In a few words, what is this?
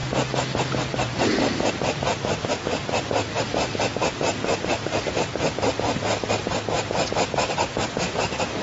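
colored pencil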